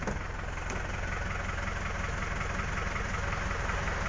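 Isuzu Panther's 2.5-litre four-cylinder diesel idling steadily with a light clatter. A door latch clicks open about a quarter second in, with a fainter click just after.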